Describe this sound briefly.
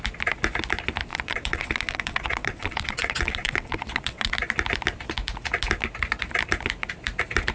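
Fast, continuous typing on a Tester84 mechanical keyboard fitted with Panda Fish frankenswitches (Outemu Red Panda stems in Akko Starfish housings, making a snappy, loud tactile switch) under MT3 /dev/tty keycaps.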